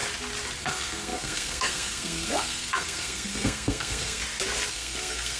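Wooden spatula stirring shredded chicken and onion in a hot nonstick pan: a steady frying sizzle with sharp clacks of the spatula against the pan about once a second.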